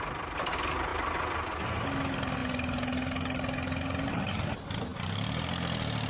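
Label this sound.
tractor engine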